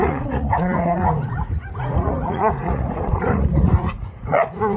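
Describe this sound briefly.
Dogs play-fighting: a Bernese mountain dog, a Bernedoodle and a cocker spaniel puppy growl and give sharp barks and yips. Low, wavering growls come first.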